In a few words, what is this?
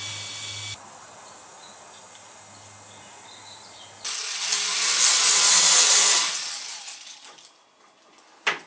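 power tool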